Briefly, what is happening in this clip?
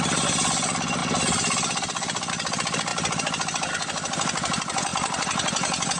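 A homemade sawmill's circular saw blade ripping a durian log into boards, driven by a stationary engine that runs loud and fast without a break.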